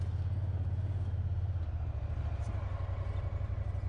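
Off-road utility vehicle's engine running steadily as it drives along: a loud, low drone with a fast, even pulse that eases a little partway through. A few light knocks from the ride sound over it.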